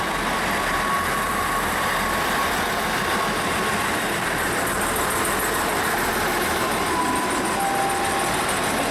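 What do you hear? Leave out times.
South West Trains Class 159 diesel multiple unit pulling away, its underfloor diesel engines running under power with a steady rumble.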